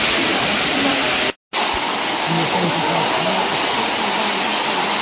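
Waterfall rushing steadily over rocks, with faint indistinct voices. The sound drops out completely for a moment about one and a half seconds in, then the rushing resumes.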